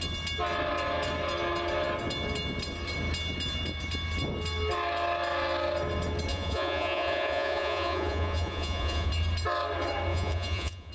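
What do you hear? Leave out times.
LIRR DE30AC diesel locomotive sounding its multi-chime air horn in a series of long and short blasts as it approaches a grade crossing, over the steady ringing of the crossing bell. The locomotive's low engine rumble grows louder as the train draws near.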